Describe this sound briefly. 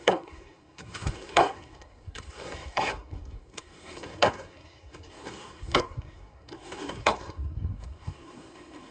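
A rubber squeegee dragged in repeated strokes across a soaked, soapy shag rug, pushing foamy water out of the pile.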